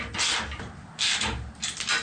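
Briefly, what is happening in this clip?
Hand ratchet wrench clicking in quick runs of strokes while bolts on a tractor cab frame are tightened.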